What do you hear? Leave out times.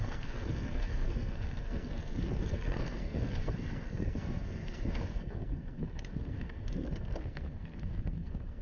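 Cross-country mountain bike riding fast down a rocky, gravelly downhill trail: steady wind rush on the microphone, with tyres crunching over stones and the bike rattling and clattering over the bumps.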